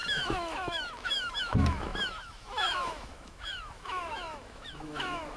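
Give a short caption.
Seagull cries: a steady run of short, falling calls, several overlapping.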